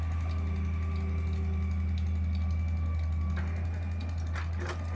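Diesel engines of an excavator and a Massey Ferguson 385 tractor running steadily at a low hum. About three and a half to four and a half seconds in, there is a rattle as soil and stones tip from the excavator bucket into the loaded trolley.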